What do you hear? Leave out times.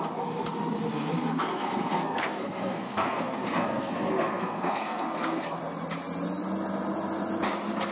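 Engine of a Pettibone rough-terrain material handler running and revving up several times as its grapple lifts a load of steel pipes.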